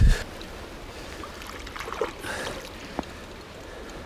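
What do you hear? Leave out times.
Mountain river running.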